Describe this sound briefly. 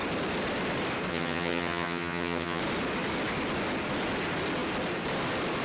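Fireworks going off at close range: shells bursting overhead together with a ground fountain, merging into one very loud, continuous wash of crackle and rumble with no separate bangs standing out.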